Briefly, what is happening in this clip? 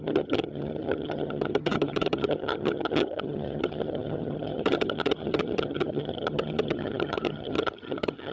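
Mountain bike riding downhill over a trail of dry fallen leaves: the knobby tyres crunch through the leaves and the bike rattles over bumps in a continuous noise full of clicks, picked up by a camera mounted on the bike itself.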